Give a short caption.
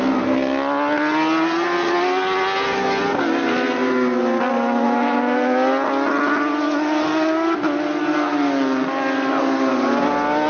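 Racing superbikes passing through a corner one after another. Their engine note falls and rises again several times as they come off the throttle and accelerate away.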